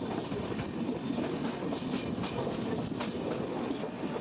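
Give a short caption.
Howrah–Amritsar Mail passenger train running, heard from an open coach door.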